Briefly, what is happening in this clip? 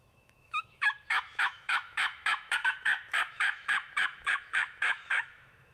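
Wild turkey calling.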